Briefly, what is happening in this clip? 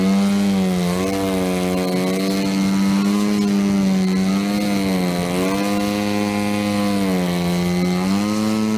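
Large RC aerobatic airplane (an Extra 330SC model): its engine and propeller run hard, the pitch swinging up and down again and again as the throttle is worked to hold the plane in a nose-up hover.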